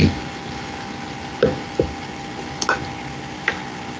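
Four light, sharp clicks, one every second or so, from a plastic graduated cylinder being handled and set on a tabletop.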